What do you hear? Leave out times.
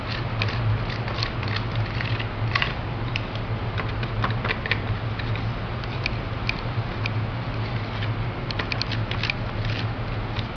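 Plastic scraper working powder across a plastic capsule-filling tray: faint scraping with many small irregular clicks and taps, over a steady low hum.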